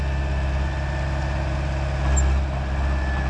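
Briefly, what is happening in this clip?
Komatsu D31 bulldozer's diesel engine running steadily as the dozer pushes dirt, a deep, even drone.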